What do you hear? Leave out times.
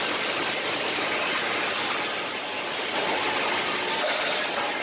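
Wood drilling machine running steadily, its bit boring holes in small wooden pieces, with a few sharp knocks along the way.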